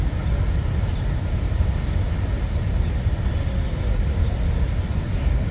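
Steady roar of Niagara's Horseshoe Falls: an even rumble of falling water, heaviest in the low end, with no breaks.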